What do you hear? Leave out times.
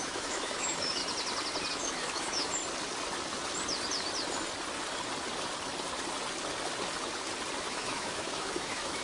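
Steady rush of flowing water, like a stream.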